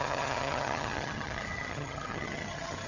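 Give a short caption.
Renault T 480 truck's six-cylinder diesel engine running.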